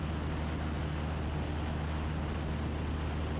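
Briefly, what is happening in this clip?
Cessna 172's piston engine and propeller droning steadily at constant power, heard inside the cabin as a loud deep hum with rushing air noise.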